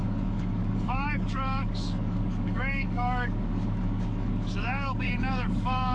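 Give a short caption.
A man talking over the steady drone of a tractor engine, heard from inside the cab.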